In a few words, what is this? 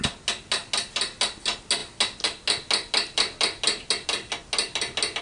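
hammer and chisel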